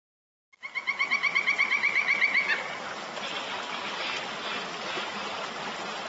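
A rapid animal trill of about ten short pulses a second that grows louder for about two seconds and then stops, followed by a faint steady hiss.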